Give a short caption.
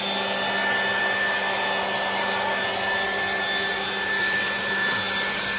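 Handheld electric leaf blower running steadily as it blows fallen leaves across grass: a constant motor whine over the rush of air.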